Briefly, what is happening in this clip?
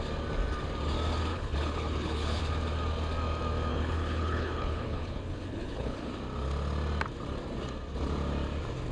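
ATV (quad bike) engine running under way at speed, heard from on board, its note wavering slightly with the throttle.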